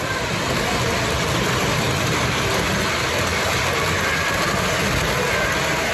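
Steady rumble and hiss of a moving vehicle, swelling a little and easing off near the end.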